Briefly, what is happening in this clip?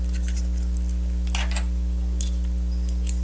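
A few faint, scattered clicks and a brief scrape of small bolt-and-nut hardware being handled and worked with a small tool, over a steady low hum.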